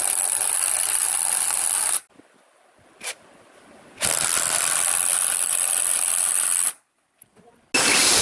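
Cordless drill driving long screws into pine wood, running in three bursts with brief pauses between them.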